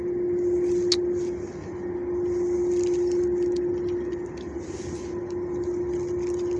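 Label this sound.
machine hum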